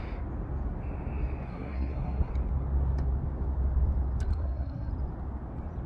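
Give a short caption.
Small boat's motor running steadily with a low hum, moving the boat back out onto the lake.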